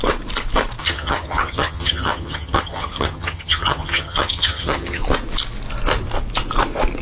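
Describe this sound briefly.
A person chewing and biting a crisp, crunchy food close to the microphone, with dense, rapid crunches.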